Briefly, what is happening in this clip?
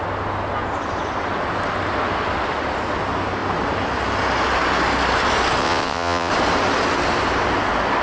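City road traffic, a steady wash of passing vehicles.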